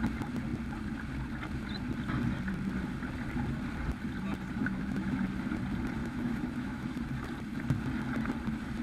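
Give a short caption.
Steady rush of water along the hull of a Farr 280 sportsboat sailing heeled at speed, mixed with wind noise, with a few faint clicks.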